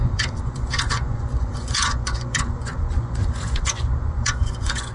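Irregular metallic clicks and ticks from a wrench working a nut welded onto a broken exhaust manifold bolt back and forth as the seized bolt begins to turn out of the cast manifold. The loudest click comes about two seconds in, over a low steady rumble.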